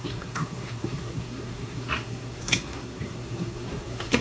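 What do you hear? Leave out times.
People quietly chewing waffle-iron-cooked macaroni and cheese eaten by hand, with scattered soft clicks and smacks, over a faint steady low hum.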